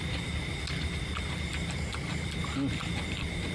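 Scattered sharp clicks and crackles of grilled prawns and lettuce being handled and the prawn shell broken apart by hand, over a steady high whine. A brief hummed vocal sound about two and a half seconds in.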